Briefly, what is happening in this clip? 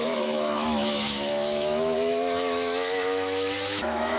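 Wolf GB08 Thunder sport-prototype race car at full racing speed. Its engine revs high, the pitch climbing through quick upshifts and dropping on braking for corners. The sound jumps abruptly a few times where separate passes are cut together.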